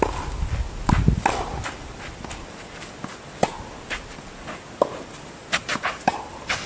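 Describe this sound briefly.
Tennis balls struck with rackets and bouncing on a clay court during rally practice.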